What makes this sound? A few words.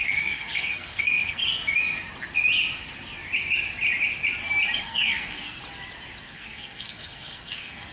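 birds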